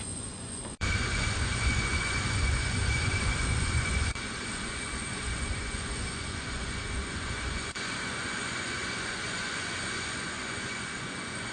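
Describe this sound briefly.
Steady turbine whine of a jet aircraft running on the ground, with several high fixed tones over a rushing noise.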